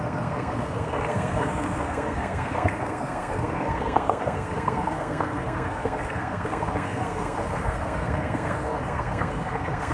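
Waterfall and rapids rushing steadily over boulders, a constant roar of white water, with a few faint clicks about three and a half to five and a half seconds in.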